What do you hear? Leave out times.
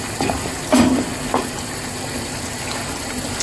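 Pork hock braise simmering in a nonstick pan with a steady bubbling hiss.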